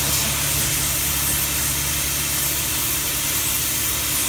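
Compressed-air siphon suction tool hissing steadily as its tip is drawn across a car door speaker grille, sucking out the degreaser and loosened dirt, over a steady low hum.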